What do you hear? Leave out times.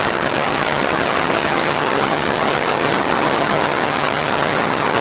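Steady rushing wind noise on the microphone of a camera mounted on a moving motorcycle, with no clear engine note through it.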